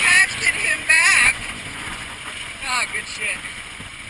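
KTM dirt bike engine revving, its pitch rising and falling several times with the throttle, loudest in the first second and a half and again near three seconds, then easing off.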